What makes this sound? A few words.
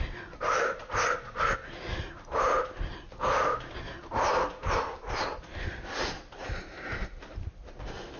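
breathing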